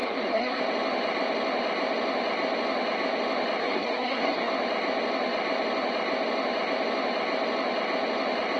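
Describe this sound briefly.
Steady diesel idle from an O scale Amtrak F59PHI model locomotive's sound system, played through its small speaker with a narrow, tinny range and an even, unchanging level.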